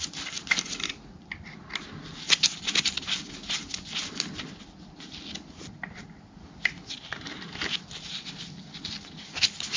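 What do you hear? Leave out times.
Small metal clicks and scrapes from a hand tool working on the power-feed engagement lever of a Bridgeport mill quill housing.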